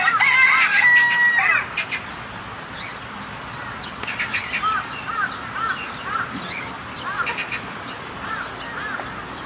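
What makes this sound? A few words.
rooster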